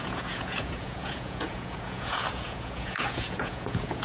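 Paper sticker sheets being shuffled and flipped over by hand: a few short rustles and light taps, most of them in the second half.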